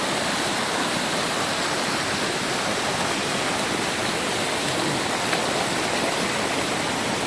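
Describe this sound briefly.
Shallow stream rushing steadily over rock ledges and small cascades.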